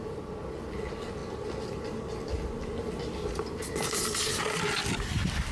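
Casting-kit moulding mix being stirred with a stick in a plastic bucket, a faint low scraping and squishing. From about three and a half seconds in it gives way to louder rustling and knocks as the camera is handled and moved.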